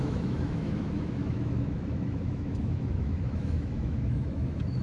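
Steady engine and road rumble heard inside the cabin of a car driving in city traffic.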